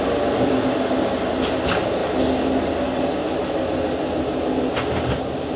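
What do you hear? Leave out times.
A 6.2-litre LS3 V8 with a hot cam, fitted in a restomodded AM General M1123 Humvee, heard from inside the cab as it drives slowly.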